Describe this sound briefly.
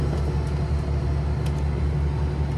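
Cabin noise inside a Super Hakuto limited express, a HOT7000-series diesel railcar: a steady low engine and running rumble that grows gradually louder.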